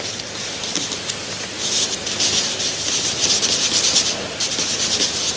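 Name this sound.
paintbrush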